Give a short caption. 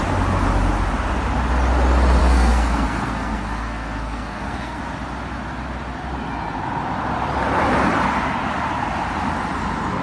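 Cars passing one after another on a road, each one's tyre and engine noise swelling and fading as it goes by, about half a dozen passes.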